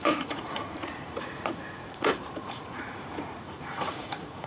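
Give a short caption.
Irregular light clicks and taps of fingers and small parts on a chainsaw carburetor as the throttle linkage is worked loose by hand.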